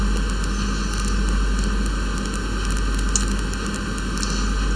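Steady low electrical hum with even background hiss from the recording setup: room tone with no distinct event.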